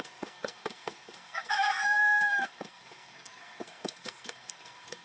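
A rooster crows once, a loud call of about a second that is the loudest sound here, between runs of quick knife chops on a wooden cutting board as red chilies are chopped with a bolo knife (itak).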